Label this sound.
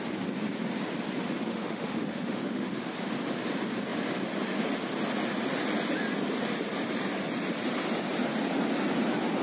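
sea waves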